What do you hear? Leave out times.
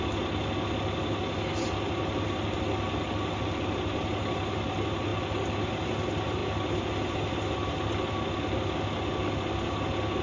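KiHa 120 diesel railcar's engine idling steadily with the car standing still, heard from inside the cabin.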